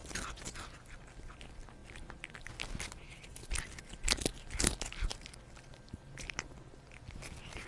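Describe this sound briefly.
A cat biting and chewing a treat held by hand, close-miked.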